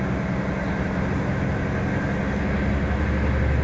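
Volvo B7R coach's diesel engine running under way, heard from inside the cabin: a steady low drone mixed with road and tyre noise, growing slightly louder near the end.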